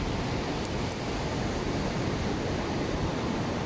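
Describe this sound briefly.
Steady rush of ocean surf breaking on a sandy beach, mixed with wind.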